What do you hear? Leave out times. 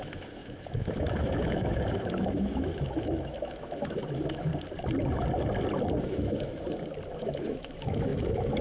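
Underwater sound in a camera housing.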